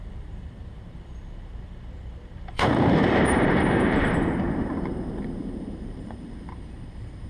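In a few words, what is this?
rifle shot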